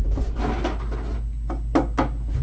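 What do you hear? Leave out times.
A few sharp knocks and bumps on a wooden tabletop.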